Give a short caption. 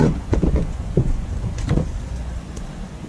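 Irregular knocks and thumps over a steady low rumble as a spinning reel is cranked on a rod in a small open fishing boat.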